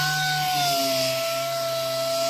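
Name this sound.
orbital sander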